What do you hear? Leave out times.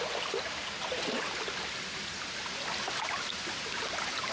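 Shallow creek water splashing and sloshing in irregular bursts as someone wades and scoops with a plastic bucket and dip net, over the steady running of the stream.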